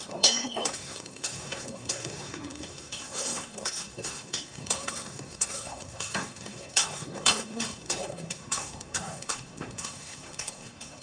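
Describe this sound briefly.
Metal teppanyaki spatulas scraping and clacking on a steel griddle as fried rice sizzles, with irregular scrapes and a few sharp clanks standing out.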